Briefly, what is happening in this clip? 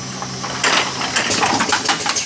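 Automatic perfume filling and capping machine running: a steady motor hum under a continuous clatter of glass bottles and mechanism clicks, with short hisses now and then.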